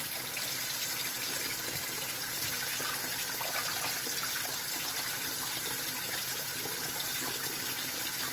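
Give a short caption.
Kitchen tap running steadily into a sink.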